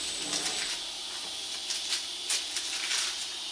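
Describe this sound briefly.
Masking tape being peeled off an alloy wheel in long pulls, each pull a squeak that rises and falls in pitch, with small clicks in between.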